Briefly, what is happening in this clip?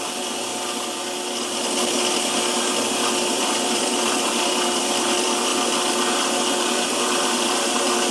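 Metal lathe running with a steady machine whine while a hand-fed tool turns down bronze bar stock.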